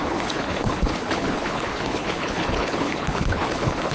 neoscenes: changing the course of nature